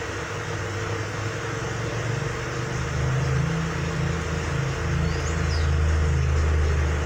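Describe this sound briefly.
Steady hiss and electric hum of running aquarium equipment.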